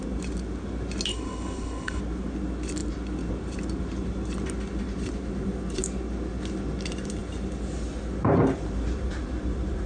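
Ground beef and vegetables cooking in a skillet under freshly poured pasta sauce, with faint soft crackling and scattered small ticks and pops. A short, loud, pitched sound about eight and a half seconds in.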